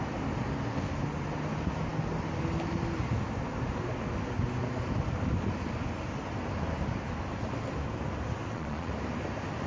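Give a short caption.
Steady road traffic noise from a busy expressway.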